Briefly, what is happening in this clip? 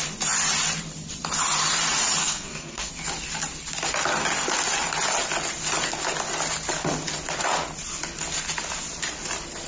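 Hands scooping, squeezing and crumbling dry sandy powder in a metal bowl, a gritty rustling and hissing as the grains pour and scrape against the metal.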